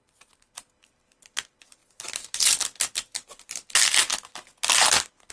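A foil trading-card pack wrapper being torn open by hand and crinkled: a few faint clicks, then three loud crackling tears over the last few seconds.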